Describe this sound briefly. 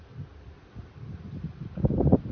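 Wind buffeting the microphone in a low, rumbling wash.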